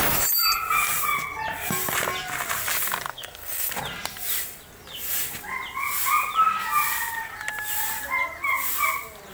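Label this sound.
chicken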